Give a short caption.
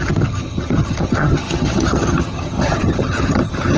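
A hand and arm rummaging inside a homemade vending-machine box under its paper flap, feeling for a squishy: irregular rustling and scraping with scattered light knocks and clicks.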